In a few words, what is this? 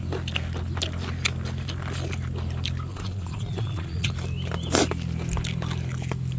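chewing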